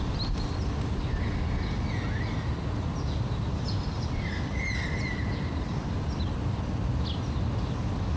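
Steady low outdoor background rumble with small birds chirping now and then, including two short warbling calls about a second in and again around four seconds in.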